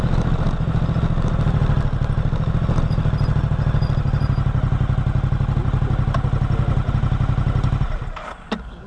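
A car on the move: a loud, rumbling, fast-pulsing road and engine noise that drops away about eight seconds in, followed by a short click.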